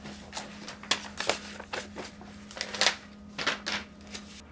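Irregular small clicks, taps and rustles of objects being handled on a desk, with a few sharper clicks about a second in, around three seconds in and near four seconds, over a faint steady hum.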